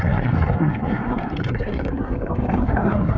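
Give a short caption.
Scuba diver breathing through a regulator, heard underwater close to the camera.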